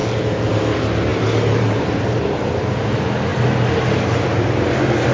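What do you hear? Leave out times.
Thunder Bomber dirt-track stock cars running together around the clay oval.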